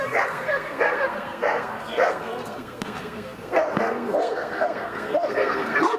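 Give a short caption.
A dog barking repeatedly, with people's voices talking throughout.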